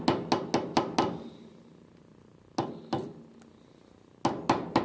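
A plastic-faced mallet tapping masking tape against the cast-iron edge of an Atlas quick-change gearbox housing, cutting the tape to the casting's outline the way a gasket is cut. The taps come in three quick runs: about six, then two, then about five near the end.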